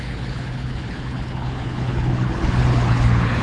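Steady distant road-traffic noise with a low hum, slowly getting louder toward the end.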